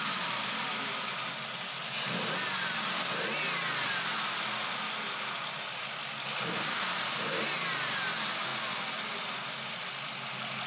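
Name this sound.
car engine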